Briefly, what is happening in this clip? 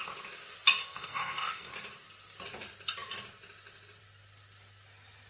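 Chopped vegetables sizzling in hot oil in a pressure cooker while a metal ladle stirs them, scraping and clicking against the pot.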